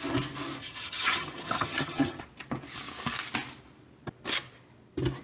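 A hardcover picture book being handled: pages turned and the book lifted and moved, giving paper rustles and light taps, then a quieter stretch with a couple of sharp clicks near the end.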